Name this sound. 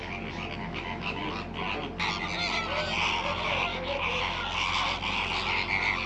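flamingo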